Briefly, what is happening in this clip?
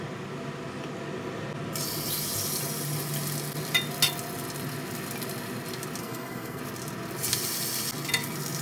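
Egg frying in oil in a nonstick wok, sizzling steadily and surging louder a few times, while a spatula scrapes and taps against the pan with scattered sharp clicks.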